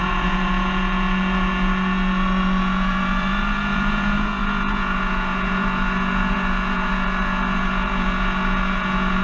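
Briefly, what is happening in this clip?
Suzuki GSX-R sportbike's inline-four engine running under way at a steady cruise.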